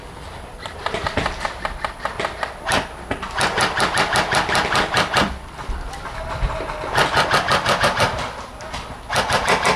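Airsoft gun firing: a single shot, then three quick strings of shots at about six a second.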